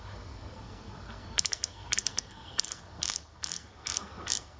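A micrometer's ratchet stop clicking as its spindle is closed onto a freshly turned steel bar to measure the diameter: two quick rattling runs of clicks, then single clicks about twice a second.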